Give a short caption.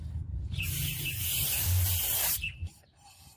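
Sharpening stone on a guided fixed-angle knife sharpener scraping along a steel blade's edge.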